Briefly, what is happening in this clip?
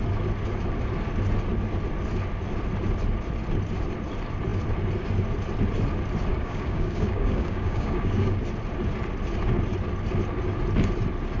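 Steady riding noise from a bicycle on an asphalt road, tyre rumble and wind on the action camera's microphone, with a thin steady whine above it.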